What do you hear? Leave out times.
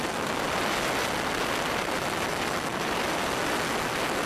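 Freefall wind rushing over a body-mounted camera's microphone: a loud, steady roar.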